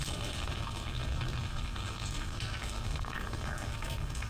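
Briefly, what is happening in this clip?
Raw chicken pieces sizzling steadily as they fry in a steel wok.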